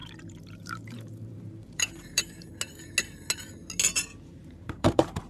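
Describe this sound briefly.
Tea poured in a thin stream from a metal teapot into a glass cup, the liquid splashing as the glass fills.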